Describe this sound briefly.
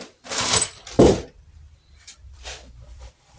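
Workbench handling noises: tools and small metal parts clicking, knocking and clattering at intervals.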